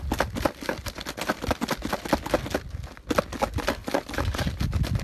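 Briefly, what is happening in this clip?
Fried chicken wings being shaken with salt and chili inside a lidded plastic pitcher: a rapid, continuous rattling clatter of the wings knocking against the plastic walls.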